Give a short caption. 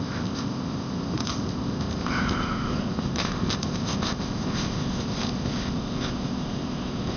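Fingers pressing a replacement leather ear cushion onto a Bose QuietComfort 35 earcup: rubbing and scraping on the pad and plastic rim, with a handful of sharp plastic clicks as the cushion's ring is worked under the earcup's clips. A faint steady hum sits underneath.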